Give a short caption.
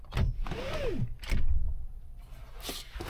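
Clothing and gear being handled inside a truck cab: the rustle of a high-visibility vest, with scattered knocks and clicks.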